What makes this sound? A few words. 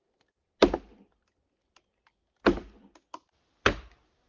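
sledgehammer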